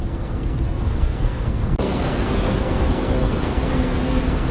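Wind buffeting the microphone over breaking surf, with a motorboat engine running steadily from about two seconds in.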